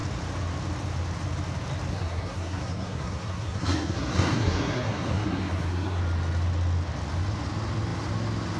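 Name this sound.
monster truck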